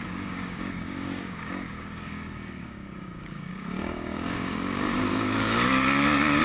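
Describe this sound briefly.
Motocross bike engine heard from on board while riding, its revs rising and falling repeatedly through the throttle and gear changes.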